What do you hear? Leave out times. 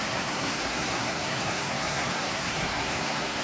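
Mountain stream rushing over boulders and small cascades, a steady rush of water.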